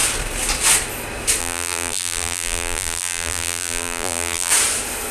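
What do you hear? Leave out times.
Low steady hum inside a Mitsubishi Nexiez passenger elevator car, with half a dozen short, soft swishing rustles spread through it.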